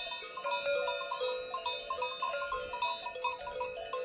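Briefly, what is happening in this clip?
Many Alpine cowbells worn by a herd of cows clanking continuously, their ringing tones at several pitches overlapping.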